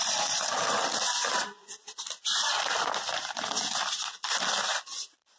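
Newspaper pages rustling and crinkling as they are handled and shifted, in several irregular bursts with short gaps between them.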